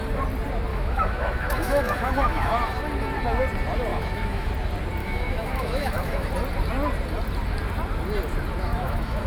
Sun Yat-Sen Memorial Hall, Taipei - in the square
台北市信義區仁愛路4段505號國父紀念館西側門廣場停車場, 4 November 2012, 16:14